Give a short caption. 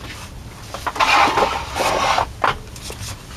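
Paper and cardboard being handled as a cardboard box is opened.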